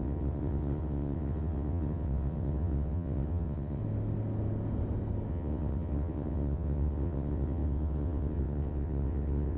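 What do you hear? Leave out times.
A steady low rumbling drone.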